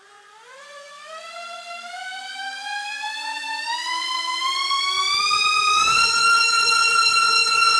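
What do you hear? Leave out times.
Four brushless motors and propellers on an RC car spinning up for a thrust test, giving a whine that rises in pitch in steps.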